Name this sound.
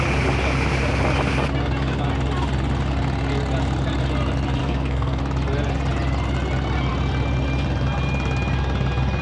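boat engine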